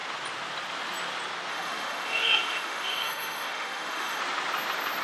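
Steady road-traffic noise from slow city traffic, with two short high-pitched beeps about two and three seconds in.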